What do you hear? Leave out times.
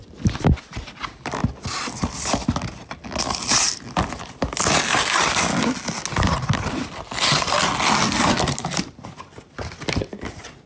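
A trading-card blister pack being torn open by hand.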